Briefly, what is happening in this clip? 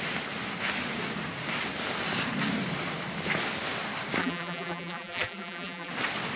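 Footsteps through dry fallen autumn leaves over a steady rustling noise.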